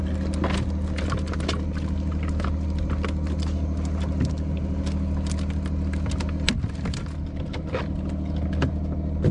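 A fishing boat's engine running steadily, with scattered sharp knocks and slaps from freshly caught queen fish flapping against the boat's hold.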